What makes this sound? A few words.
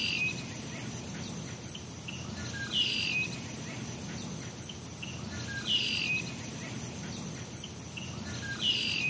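bird and insects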